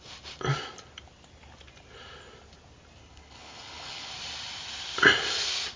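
Graphite pencil drawing on paper: faint light scratches at first, then a longer stroke that grows louder over the last couple of seconds and stops suddenly.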